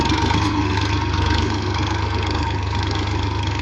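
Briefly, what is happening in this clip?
Massey Ferguson 7250 DI tractor's three-cylinder diesel engine running steadily under load while pulling a tine cultivator through the soil.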